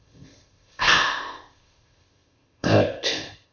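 A man breathing close to the microphone: one longer breath about half a second in, then two short breaths in quick succession near the end.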